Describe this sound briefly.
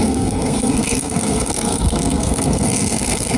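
Hot dogs sizzling in oil in a frying pan on a propane camp stove: a steady crackling sizzle over a low rumble.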